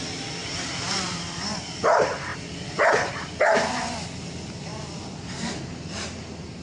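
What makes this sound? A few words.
dog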